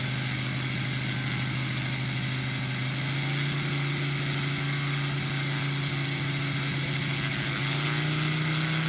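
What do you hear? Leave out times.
NGH GF 150 model aircraft engine turning a 32x10 two-blade propeller, running steadily on the ground.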